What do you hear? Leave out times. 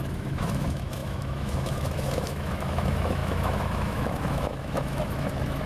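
Kubota L2900 compact tractor's diesel engine running steadily as the tractor drives, with its tyres crunching over loose gravel.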